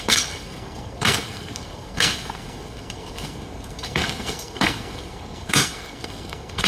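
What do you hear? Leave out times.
Machete chopping into branches and saplings.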